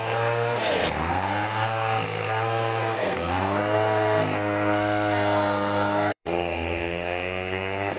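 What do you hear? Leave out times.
Two-stroke chainsaw running and revving over and over, its pitch rising and falling as it cuts into an oil palm trunk.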